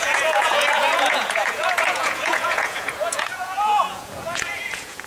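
Pitch-side sound at an amateur football match: faint, distant shouting voices of players and onlookers with a few sharp knocks, one louder near the end, before it fades to near silence.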